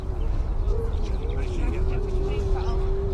Unnamed Road, Louth, UK - grey seals ... donna nook ...
grey seals ... donna nook ... generally females and pups ... SASS ... bird calls ... pied wagtail ... skylark ... dunnock ... rock pipit ... crow ... all sorts of background noise ... sometimes you wonder if the sound is human or seal ..? amazed how vocal the females are ...